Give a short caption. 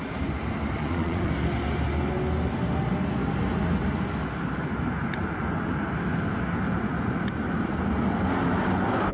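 Heavy Scania tractor-trailer trucks passing on a highway.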